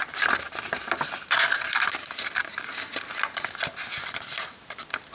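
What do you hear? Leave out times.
Origami paper being folded and creased by hand: irregular rustling and crackling of the paper, with sharper snaps as creases are pressed down.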